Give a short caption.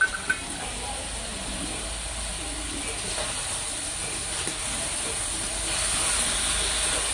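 Chicken pieces sizzling in a black iron wok over a wood fire, with a steady hiss, as a spatula stirs and scrapes them.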